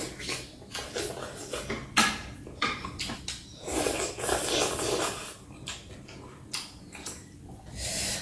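Close-miked eating sounds: wet chewing and mouth smacks as sardine noodle soup is eaten, with a longer slurp from the bowl about three and a half seconds in.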